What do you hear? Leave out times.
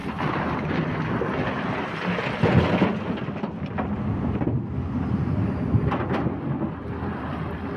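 Tata Hitachi 210 hydraulic excavator's diesel engine running steadily under load.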